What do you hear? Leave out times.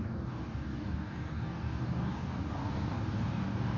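Car engines and exhausts running with a steady low rumble as sports cars drive slowly past one after another, without hard revving.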